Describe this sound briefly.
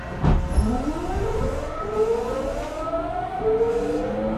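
Nagoya subway 5050-series train accelerating on its GTO-VVVF inverter, which still runs its original, unmodified software: several tones rise steadily in pitch, stepping up in stages, as the train gathers speed.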